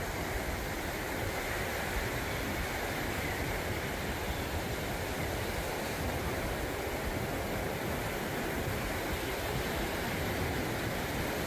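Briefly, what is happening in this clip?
Ocean surf breaking and washing up a sandy beach, a steady rush of waves, with wind rumbling on the microphone.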